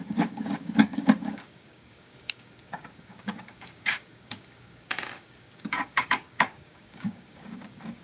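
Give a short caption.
Screwdriver backing out the screws of a Macintosh SE's plastic back case: runs of quick, even clicks as it turns, with a few louder knocks and taps in between as it is moved from screw to screw.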